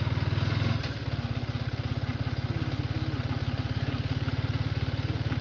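Motorcycle engine running at low road speed, a steady low throb that eases slightly about half a second in.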